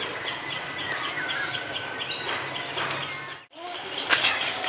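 Birds chirping over steady outdoor background noise, one repeating a short high call about four times a second. The sound drops out briefly near the end.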